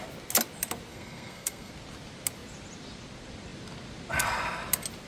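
Scattered sharp metallic clicks and taps of hand tools working a stuck brake-pedal pivot pin loose, with a short scraping noise about four seconds in.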